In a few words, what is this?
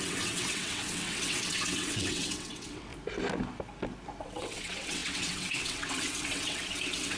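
spoon, water tap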